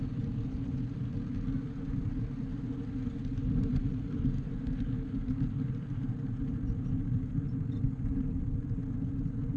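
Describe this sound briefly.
Ride-on scale train running steadily along its track.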